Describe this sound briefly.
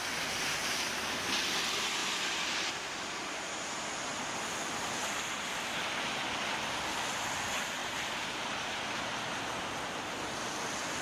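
Traffic on rain-soaked streets: a steady hiss of tyres on wet pavement from passing buses and cars.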